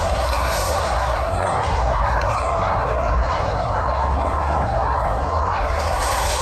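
Outdoor park ambience: a steady noisy background with a low rumble, and a few faint bird chirps about one to two seconds in.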